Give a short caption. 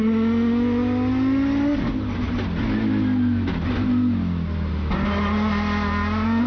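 Audi S2 R Quattro's turbocharged 2.2-litre five-cylinder engine, heard from inside the cockpit, revving hard: its pitch climbs and drops again and again as the car pulls through the gears and lifts for corners.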